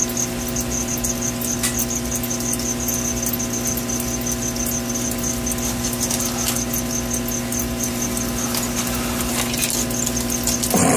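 Steady low electrical hum with a faint, high chirping that repeats several times a second. A short, loud scuff comes near the end.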